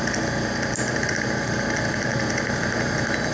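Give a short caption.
Dental surgical suction running steadily, a continuous hiss over a low hum, with a few short clicks.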